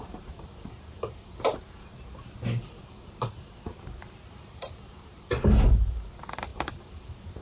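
Sparse, irregular small clicks and taps, with one heavier low bump a little past halfway.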